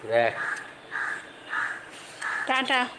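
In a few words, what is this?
crow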